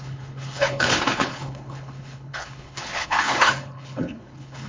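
Metal clattering and rattling in two bouts about two seconds apart, with a thump near the end, over a steady low hum.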